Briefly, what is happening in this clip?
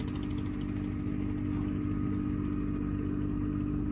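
Riverboat engine running steadily: a loud, even drone at a constant pitch.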